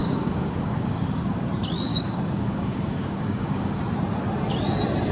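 Steady rushing background noise, with a short high whistle that rises and levels off three times, about every two and a half seconds.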